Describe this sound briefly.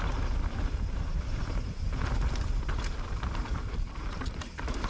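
Mountain bike descending a dirt trail: tyres rolling over the dirt and roots, with frequent knocks and rattles from the bike over bumps and a steady low rumble.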